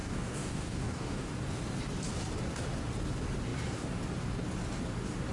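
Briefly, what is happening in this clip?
Steady room noise: an even low hum and hiss with no speech, broken by a few faint soft ticks or rustles.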